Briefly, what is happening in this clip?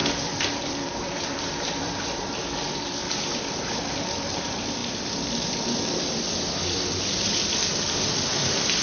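Garden hose spraying water onto a car, the stream hissing and splashing over the body and windows.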